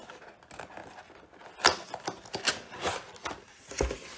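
A cardboard box being opened by hand: scattered scrapes and taps of cardboard, a sharp snap a little under two seconds in, more small clicks after it, and a soft thump near the end.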